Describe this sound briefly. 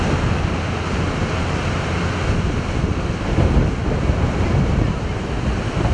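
Ocean surf and wind on the microphone, over a low, steady rumble from a tracked loader's diesel engine as it pushes and dumps sand into a berm.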